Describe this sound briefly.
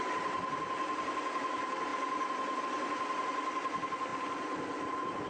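Quick Wood RO1100 brush sanding machine running, its motors and rotating sanding brushes giving a steady whine.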